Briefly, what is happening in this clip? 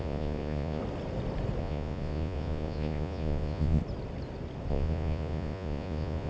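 Water washing along the hull of a Hobie Adventure Island sailing kayak under way, with wind buffeting the microphone.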